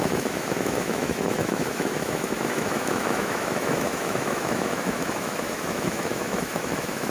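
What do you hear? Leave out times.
Heavy rain pouring steadily onto a concrete path and leafy plants, a dense, even hiss.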